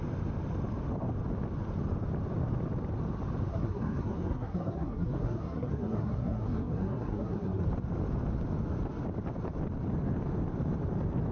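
Steady, loud wind buffeting the microphone while travelling along a road, with the low rumble of the moving vehicle underneath.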